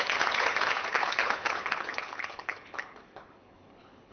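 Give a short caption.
Audience applauding.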